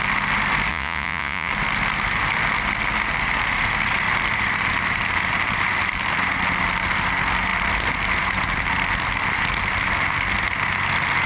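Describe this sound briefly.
Briggs & Stratton Animal single-cylinder four-stroke kart engine running steadily at racing speed, heard on board with strong wind rush on the microphone.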